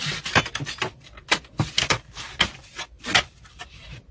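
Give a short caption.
Plastic casing of an electric fan heater being handled and pulled apart: irregular clicks, knocks and rattles of plastic parts, with pauses between bursts of handling.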